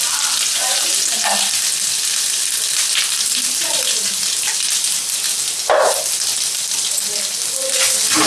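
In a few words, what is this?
frying oil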